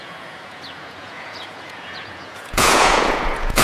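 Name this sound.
gunshot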